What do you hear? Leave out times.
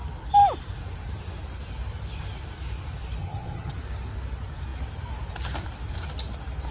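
Forest ambience.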